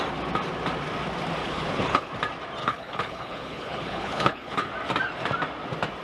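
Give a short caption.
Railway passenger coaches passing at close range, their wheels clacking over the rail joints in a repeated rhythm over a steady rumble.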